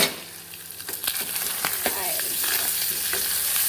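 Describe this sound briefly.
Liver frying and sizzling in a metal pot while a spatula stirs and scrapes it, knocking against the pot.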